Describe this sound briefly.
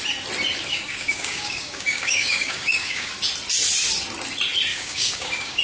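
A flock of Khaki Campbell ducklings peeping continuously as they crowd around their feed dish.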